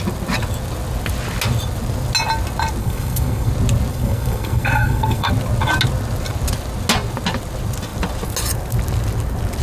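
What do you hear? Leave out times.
Scattered sharp metal clinks and knocks, some ringing briefly, over a steady low rumble.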